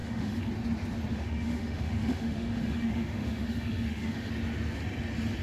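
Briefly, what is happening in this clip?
Bangladesh Railway intercity passenger coaches rolling past, a steady rumble of wheels on the rails.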